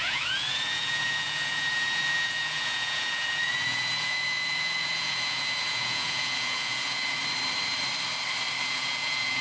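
Corded SDS Plus rotary hammer, fitted with a chuck adapter and a standard drill chuck, drilling a twist bit into wood. The motor winds up at the start, then runs with a steady high whine that steps slightly higher about three and a half seconds in.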